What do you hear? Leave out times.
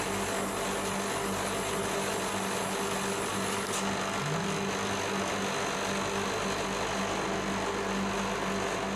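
Steady low hum of the refrigeration compressor under a rolled-ice-cream cold-plate machine, with three faint sharp clicks from small items being handled.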